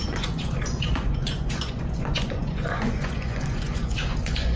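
People biting and chewing sauced fried chicken on the bone, heard as faint scattered short wet clicks.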